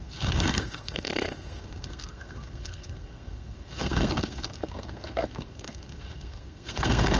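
Red-breasted parakeets flying in and landing: a few short bursts of wing flapping and harsh calls, spread a few seconds apart.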